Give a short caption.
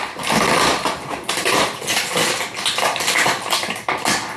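Cardboard advent calendar box and its packaging being handled as a compartment is opened: irregular clicks, crinkles and scrapes.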